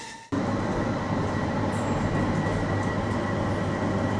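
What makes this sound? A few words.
train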